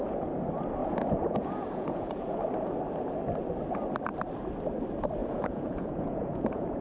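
Water sloshing and churning close to the microphone, a steady wash with scattered small splashes and clicks.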